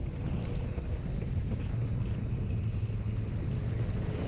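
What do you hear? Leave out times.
Motorcycle engine running at steady cruising revs under a heavy rush of wind over the microphone.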